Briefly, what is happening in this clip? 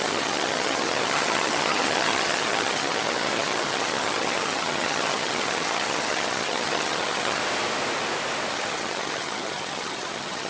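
Steady rushing of seawater churning along a moving cruise ship's hull, swelling and easing slowly.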